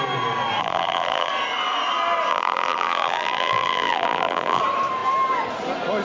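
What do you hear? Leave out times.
Boxing crowd cheering and shouting for a fighter's ring introduction.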